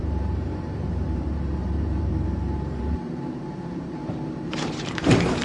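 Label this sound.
furnace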